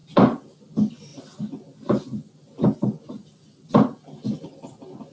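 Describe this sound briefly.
Spatula stirring a very thick peanut butter, butter, powdered sugar and graham cracker dough in a mixing bowl.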